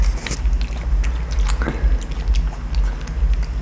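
Black-capped capuchin monkey chewing pizza toppings, heard as faint, irregular small clicks over a low steady hum.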